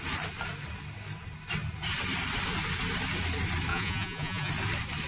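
A spatula knocks twice against a nonstick frying pan as a folded savory pancake is turned. From about two seconds in, the pancake frying in the lightly oiled pan gives a steady sizzle.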